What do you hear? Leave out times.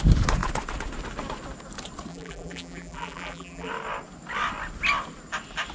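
Birds at a bird table.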